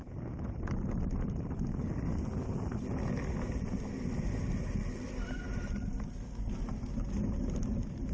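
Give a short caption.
Wind buffeting the microphone of a handlebar-mounted camera on a cyclocross bike at race speed, over the steady clatter and rattle of the bike and its tyres on rough dirt trail.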